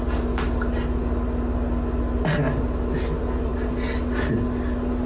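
Steady low electrical hum with a constant pitched tone, broken by two brief louder noises about two and four seconds in.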